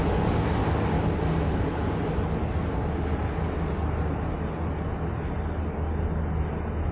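Cable car running gear and machinery running: a steady mechanical rumble with a low hum that slowly quietens, and a faint high whine that fades out.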